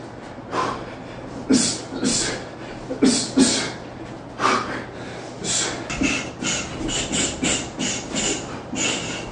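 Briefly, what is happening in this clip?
A man's short, sharp exhaled breaths, hissed out with each punch while shadowboxing. They come a few at a time with gaps early on.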